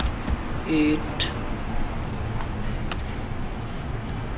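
Scattered clicks of a computer keyboard and mouse during equation editing, over a low steady background hum. A short tone with two steady pitches sounds once about a second in.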